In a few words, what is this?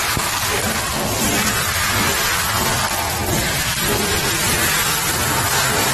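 batter sizzling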